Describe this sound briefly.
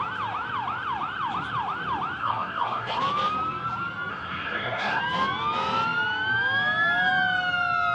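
Emergency vehicle sirens.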